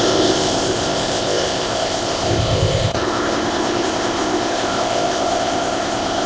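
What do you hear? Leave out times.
Cook's AC36 band sawmill running steadily as its engine-driven head and band blade travel the length of a cant sawing boards.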